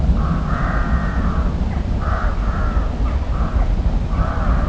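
Crows cawing, a series of six or so short harsh calls about a second apart.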